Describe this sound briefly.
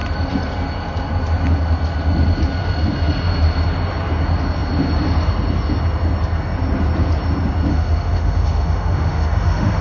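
Union Pacific geeps (EMD GP-series diesel locomotives) running as they roll slowly past.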